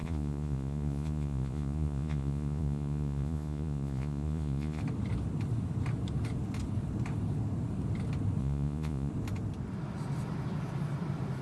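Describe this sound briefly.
Airbus A340 cabin noise: a steady low roar of the engines and airflow.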